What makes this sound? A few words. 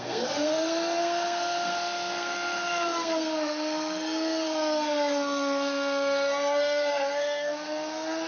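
router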